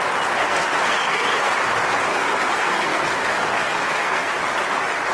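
Audience applauding, slowly fading away.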